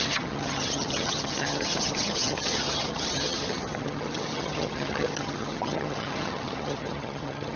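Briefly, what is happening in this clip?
Steady rushing wind noise on the microphone, with a few faint light clicks scattered through it.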